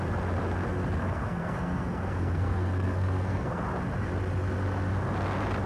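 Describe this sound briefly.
Motorcycle engine running under way from the rider's seat, its note shifting up and down with the throttle.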